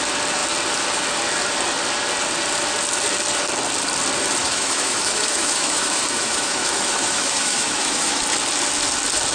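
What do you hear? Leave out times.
Oil rig machinery running: a steady, dense mechanical noise with a faint hum held through it.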